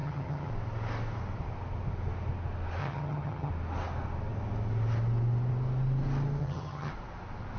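Mk2 Ford Focus ST's 2.5-litre turbocharged five-cylinder engine droning at low revs while the car is driven, heard from inside the cabin. The drone climbs slowly in pitch and grows louder from about four and a half seconds in, then drops away sharply near seven seconds.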